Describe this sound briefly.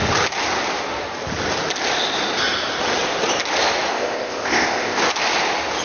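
Squash rally.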